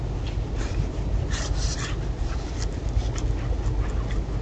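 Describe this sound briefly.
White-tailed deer eating from a hollow in a tree-stump feeder: irregular crunching and clicking of chewing.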